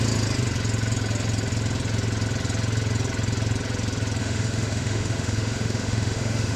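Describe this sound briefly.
Snowmobile engines running steadily at low throttle, a low even hum.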